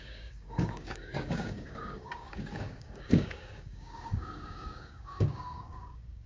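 Soft whistling of a few short notes that step up and down in pitch like a tune, with scattered knocks and scrapes of movement over rubble; the loudest knocks come near the start and about three and a half seconds in.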